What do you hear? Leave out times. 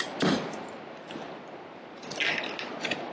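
A strapped cardboard box being unpacked: irregular sharp snaps and cracks as the plastic packing straps come off and the cardboard flaps are pulled open.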